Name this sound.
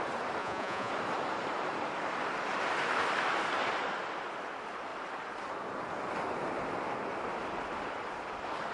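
sea waves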